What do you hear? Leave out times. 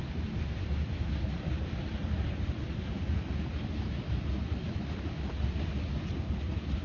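Freight train cars rolling past with a steady low rumble, mixed with wind buffeting the microphone.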